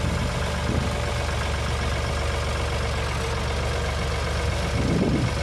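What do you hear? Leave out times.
Ford 4600 tractor's three-cylinder diesel engine idling steadily with a clattery diesel knock, with a few brief low bumps now and then.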